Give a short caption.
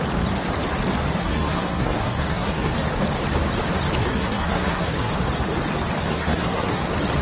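Shallow creek water running over stones: a steady rush with no breaks.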